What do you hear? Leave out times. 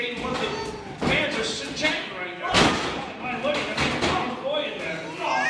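Wrestlers' bodies hitting a wrestling ring's mat: several thuds.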